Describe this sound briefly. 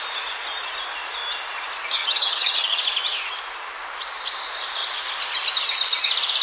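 Dawn chorus: several songbirds singing at once in overlapping phrases of rapid repeated high notes, over a steady hum of distant city traffic.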